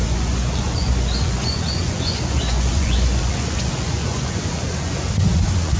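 Steady outdoor background hiss with a low hum, and a short run of faint high chirps in the first half, some of them falling in pitch. A few low bumps near the end.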